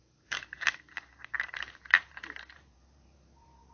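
Hollow plastic toy ice cream cones clattering against each other in a hand: a quick run of light, clicky knocks over about two seconds, starting half a second in, loudest near the end of the run.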